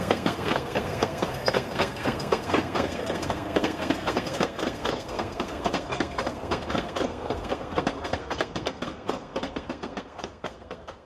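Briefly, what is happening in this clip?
A narrow-gauge steam train passing close by: the locomotive goes by first.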